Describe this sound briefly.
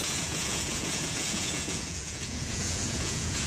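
Covered hopper cars of a freight train rolling past, steel wheels clacking over the rail joints with a continuous rumble that swells and dips as each car goes by.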